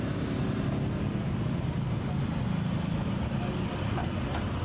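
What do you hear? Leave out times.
Steady low engine rumble of motor vehicles running close by in street traffic, with occasional faint knocks of a cleaver chopping on a wooden block.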